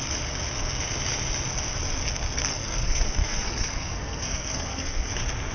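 Sausage sizzling on a charcoal grill: a steady hiss with small scattered crackles, over a low rumble.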